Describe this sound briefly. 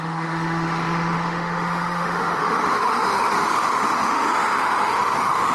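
Cars driving past on a race circuit: engine notes rising and falling with the changes of speed and gear, over a steady road and tyre noise, the sound swelling and fading several times as cars come and go.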